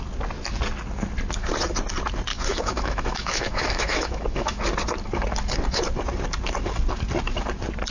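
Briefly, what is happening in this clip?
A person chewing and biting food close to the microphone, with many irregular wet mouth clicks and crunches.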